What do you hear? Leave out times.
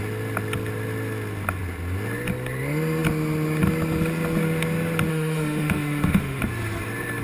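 Snowmobile engine running at low speed.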